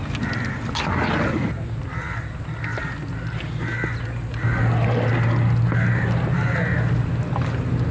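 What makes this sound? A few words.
crow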